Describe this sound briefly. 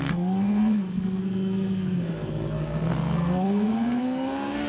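Superbike engine heard from on board at track speed, revving up and down with the throttle through corners. The pitch jumps abruptly several times at gear changes.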